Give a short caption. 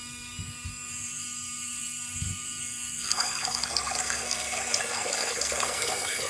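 Small battery-powered motor of a homemade miniature water pump running with a steady whine.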